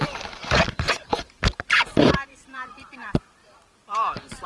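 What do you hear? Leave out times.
People's voices talking and calling out close by, not clearly worded, with a few sharp knocks.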